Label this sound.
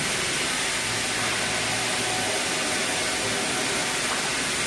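sawmill machinery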